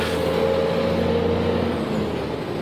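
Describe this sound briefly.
Mercedes-Benz truck's diesel engine running under load, heard inside the cab at about 1,900 rpm.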